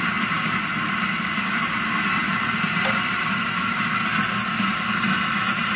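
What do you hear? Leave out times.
Electric espresso grinder grinding coffee beans straight into a portafilter.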